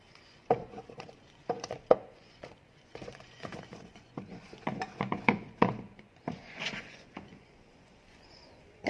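Courgette slices being dropped and laid by hand into an aluminium cooking pot: a string of irregular light taps and knocks, busiest in the middle, with a few sharper clicks.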